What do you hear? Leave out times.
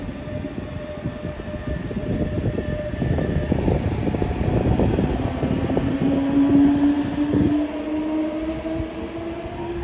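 Train moving through a station platform.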